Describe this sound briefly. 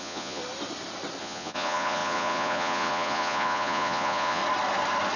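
Steam traction engine running on the road.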